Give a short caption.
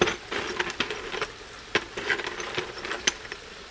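Clinks and knocks of broken brick pieces and rocks being placed in a glass fishbowl terrarium.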